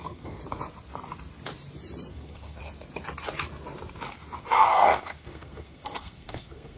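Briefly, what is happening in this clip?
Small plastic toy containers being handled and opened: a few sharp plastic clicks and snaps of lids, between stretches of crinkly scraping and rustling as clay pieces, glitter and beads are tipped and scraped out onto slime.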